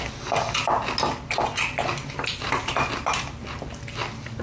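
A spoon stirring rice and vegetables in a stainless steel bowl: a run of short, irregular clinks and scrapes, a few a second, tailing off near the end.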